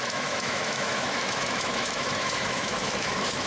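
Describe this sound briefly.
Electric air blower feeding a coal forge fire: a steady, loud drone with a constant whine.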